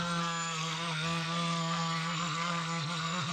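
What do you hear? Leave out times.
Cordless die grinder with a scouring-pad abrasive attachment running at speed. Its whine wavers in pitch as the pad bears on rubbery underbody coating and rust.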